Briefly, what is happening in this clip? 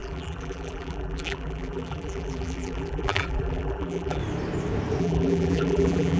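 Outdoor ambience: birds chirping over a steady low hum, with scattered sharp clicks of a plastic spoon against a glass mixing bowl as beaten eggs and vegetables are stirred.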